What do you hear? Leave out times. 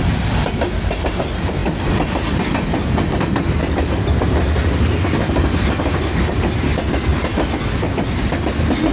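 Freight cars of a CSX mixed train rolling past, their wheels clattering over the rail joints.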